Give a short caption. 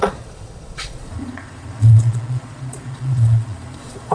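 Light handling clicks of EPROM chips and fingers on a work mat, and two soft, low, muffled sounds while glue is squeezed from a small plastic applicator onto the chip.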